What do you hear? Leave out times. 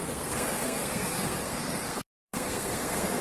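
Sea surf breaking and washing up a sandy beach.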